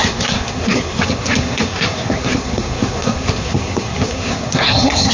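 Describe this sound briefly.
A shot wild turkey flopping in the grass.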